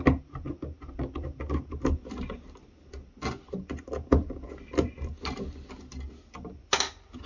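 Irregular small clicks and taps of a precision screwdriver and fingers working on the plastic housing and circuit board of a fish finder being taken apart, with a sharper click near the end.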